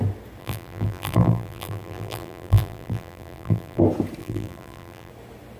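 A glass bottle base pressing minced meat into a plastic ring mould on a plate, with scattered soft knocks and taps as the bottle and ring are handled. The ring is lifted off near the end.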